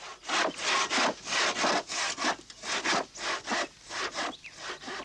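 Two-man crosscut saw sawing through wood: a steady back-and-forth rasp of about three strokes a second.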